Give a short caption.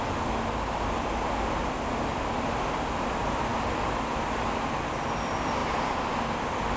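Steady machinery noise from a Zayer KF3000 CNC bed mill running.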